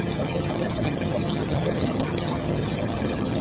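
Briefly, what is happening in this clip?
Spring water trickling and pouring steadily, running over rocks and off a leaf spout.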